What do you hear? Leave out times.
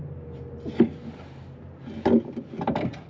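Irregular metal knocks, clunks and scraping as a shock absorber is worked up into the strut mount of a 2009 Ford Focus, its top studs being lined up with the mounting holes.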